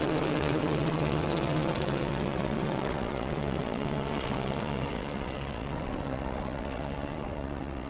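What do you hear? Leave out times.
NH90 military helicopter flying overhead, its rotor and turbine noise fading steadily as it moves away.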